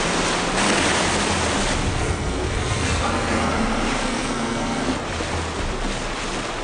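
Boat running at speed over open sea: wind buffeting the microphone and water rushing along the hull, with a low steady engine drone underneath.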